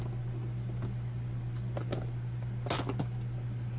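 A cardboard doll box toppling over, with a couple of faint handling clicks and then one sharp knock as it lands, about three seconds in.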